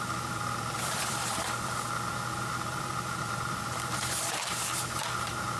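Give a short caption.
Hands handling and turning a small paperboard granola bar carton: a few light taps and scuffs of the cardboard.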